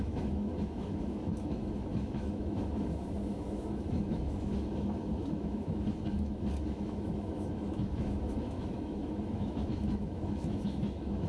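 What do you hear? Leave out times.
Passenger train in motion, heard from inside a carriage: a steady rumble of wheels on rails, with faint clicks now and then.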